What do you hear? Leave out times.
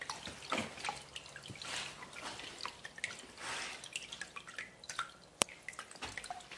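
Tabletop artesian-well fountain: water welling up over stacked flagstone and trickling off the slab edges onto beach pebbles, a steady run of small irregular drips and splashes.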